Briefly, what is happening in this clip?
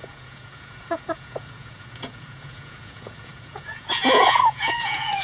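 Chickens clucking in short, scattered calls.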